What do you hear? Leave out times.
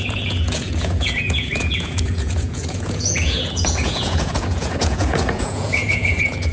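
Rustling and light tapping of a wand toy's plush pieces being jiggled against a fabric cat play tunnel, with several short high chirps in small clusters, over a steady low hum.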